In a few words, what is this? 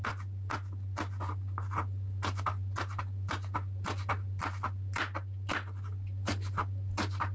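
knife chopping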